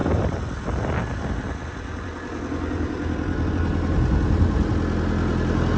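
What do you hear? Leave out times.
Gehl 4625 SX skid steer's diesel engine idling steadily.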